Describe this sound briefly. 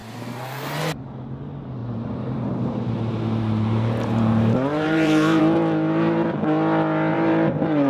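Rally cars at full throttle on a gravel stage, engines at high revs with loose gravel hissing under the tyres.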